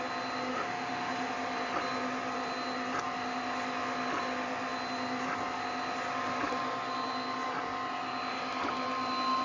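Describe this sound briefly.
3D printer at work: its stepper motors whine in several steady and slightly shifting tones as the print head moves back and forth laying down the part, over a light steady hiss. Small ticks come and go.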